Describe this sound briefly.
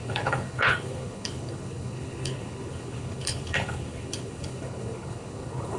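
A few faint, scattered clicks and taps of a steel spoon against glass chutney bowls and a bread bun as chutney is spread inside a split pav.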